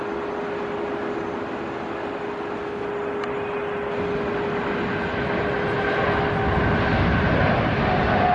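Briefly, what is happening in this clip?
Boeing 787-8 jet engines at takeoff power during the takeoff roll.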